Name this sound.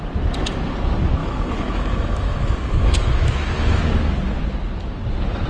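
wind noise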